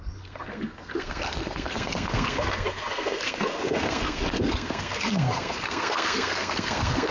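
Water splashing and sloshing in shallow river water as a hooked salmon kelt is scooped into a landing net, with scuffing and knocks of the net being handled; it gets busier about a second in.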